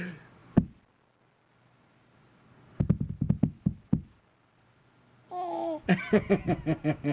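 Two quick runs of knocking, about seven knocks a second, each lasting a second or so. A short pitched vocal sound comes just before the second run.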